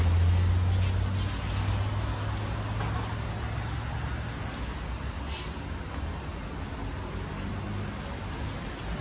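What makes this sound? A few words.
bus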